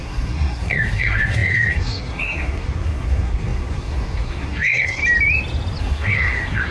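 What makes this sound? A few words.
bird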